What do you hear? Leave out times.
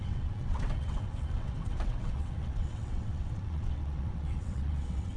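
Scania K124 12-litre straight-six diesel of an Irizar PB coach running, heard inside the passenger saloon as a steady low drone.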